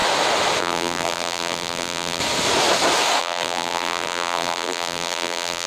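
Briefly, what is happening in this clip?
Kranzle 1152TST pressure washer spraying: the high-pressure jet hisses and spatters steadily as it rinses foam off a car's body, with a thin steady tone under the hiss.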